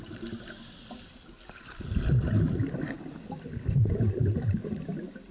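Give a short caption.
Underwater water noise heard through a submerged camera.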